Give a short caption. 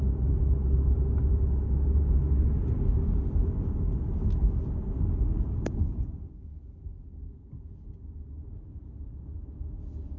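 Road and engine noise inside a moving car's cabin: a steady low rumble.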